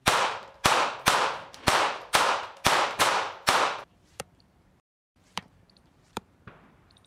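A quick series of about nine gunshots, roughly two a second, each with a ringing tail, followed by a few single short, sharp cracks spaced about a second apart.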